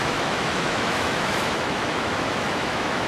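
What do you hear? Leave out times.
Steady rush of river rapids, an even roar of white water that does not let up.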